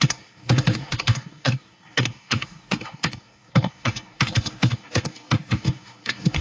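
Typing on a computer keyboard: quick, irregular key clicks, with a couple of brief pauses.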